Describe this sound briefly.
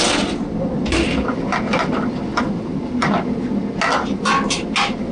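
Restaurant kitchen line: metal pans and utensils clanking in a string of sharp knocks over a steady hum from the gas range and exhaust hood.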